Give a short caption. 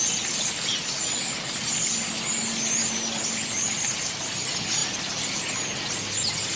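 Many birds chirping and whistling in short, high calls over a steady rush of running water.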